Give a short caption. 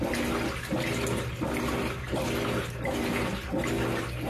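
Whirlpool WTW4816 top-load washing machine agitating a load in the wash, with its motor humming and the wash plate stroking back and forth in a steady, even rhythm while the water and clothes slosh in the tub.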